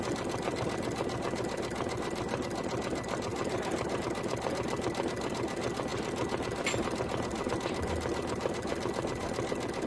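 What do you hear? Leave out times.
Embroidery machine stitching out a satin-stitch border around an appliqué, the needle running at a steady fast pace.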